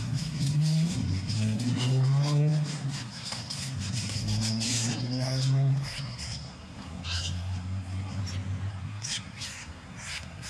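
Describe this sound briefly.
Great bowerbird calling at its bower: a rapid, rattling series of harsh notes.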